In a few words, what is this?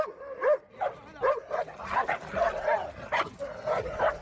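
dog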